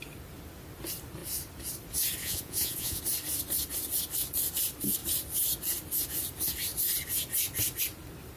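Paintbrush scrubbing watercolour paint back and forth across the painting surface: a faint run of short scratchy strokes, about three to four a second, starting about a second in and stopping shortly before the end.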